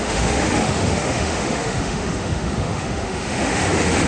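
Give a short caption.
Surf washing onto a sandy beach.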